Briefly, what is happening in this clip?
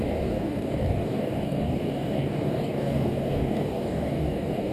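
Steady, muffled rushing of a river flowing over shallow riffles.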